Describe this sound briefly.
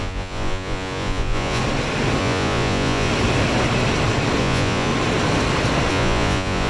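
Steady loud rushing of air in a −36 °C walk-in ice-core storage freezer, the sound of its refrigeration fans circulating the cold air.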